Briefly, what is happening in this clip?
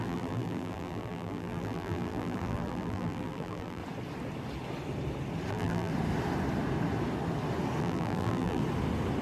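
Ocean waves breaking and washing in over a line of shoreline rocks at high tide.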